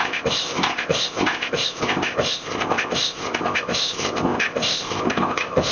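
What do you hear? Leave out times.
1905 Reid 15-horsepower hot-tube two-stroke oilfield engine running steadily with no load on it, its firing beating in an even, unbroken rhythm.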